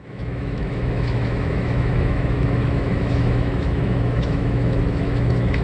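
An engine running steadily: a low rumble with a constant hum over it.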